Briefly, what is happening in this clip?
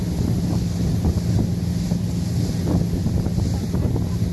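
A small motorboat underway on choppy sea: its engine runs with a steady low hum while water rushes against the hull and wind buffets the microphone.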